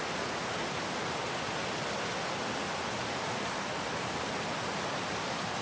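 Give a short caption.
Fast mountain stream running full with snowmelt, rushing and splashing over a stony, boulder-strewn bed in a steady, unbroken rush of water.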